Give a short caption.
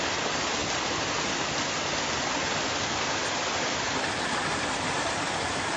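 A marsh-fed stream flowing strongly as it pours out from a beaver dam, a steady rushing of water with no change in level.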